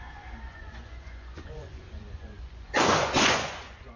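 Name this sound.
gunshot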